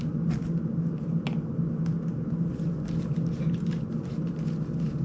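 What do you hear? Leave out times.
A steady low hum, with scattered light clicks and scrapes from a small screwdriver working the screws of a small FPV drone.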